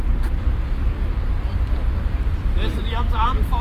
cologne, ebertplatz, platzbewohner
parkbankgespräche am nachmittag
soundmap: koeln/nrw
project: social ambiences/ listen to the people - in & outdoor nearfield recordings
nordstadt, ebertplatz